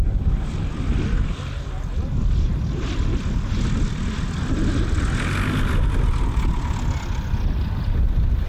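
Propeller engine of a yellow Piper Cub light aircraft passing low over the airfield. Its drone swells to a peak about five seconds in and then fades, over heavy wind rumble on the microphone.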